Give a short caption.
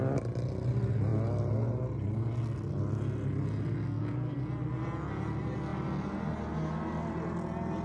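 Dirt-track race car engines revving hard, their pitch rising and falling through gear changes and overlapping as several cars lap.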